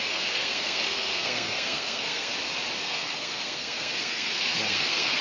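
Stream water rushing steadily over rocks in a small cascade.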